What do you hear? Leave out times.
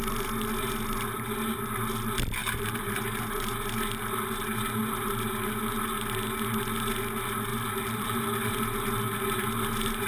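Steady rumble of wind and road noise from a bicycle in motion.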